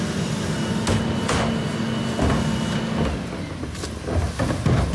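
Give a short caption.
Garbage truck's hydraulic cart tipper lifting a wheeled trash cart, dumping it into the rear hopper and lowering it, with a run of loud clunks and bangs as the cart knocks against the tipper and hopper.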